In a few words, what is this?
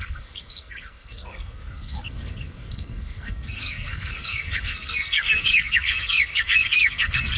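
francolin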